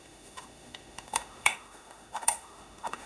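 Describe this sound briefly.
Rubber RC tyre and plastic beadlock wheel centre being worked together by hand, turned round to seat the wheel in the tight tyre, giving a few irregular sharp clicks and taps.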